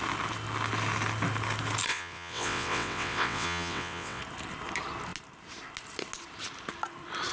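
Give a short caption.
Cooking preparation: scattered sharp clicks and knocks from a kitchen knife on a wooden cutting board and a small metal cooking pot being handled, over a faint hiss.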